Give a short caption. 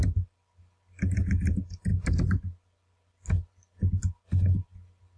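Typing on a computer keyboard.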